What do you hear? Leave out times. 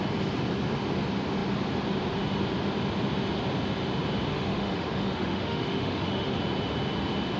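Steady hum of a stopped W7 series Shinkansen train's onboard equipment running while it stands at the platform. It is a constant low drone with a thin, high steady whine over it.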